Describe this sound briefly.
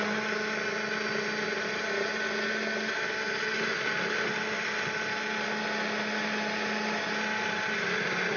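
Immersion hand blender running steadily in a tall cup, emulsifying egg yolks and hot butter into béarnaise sauce.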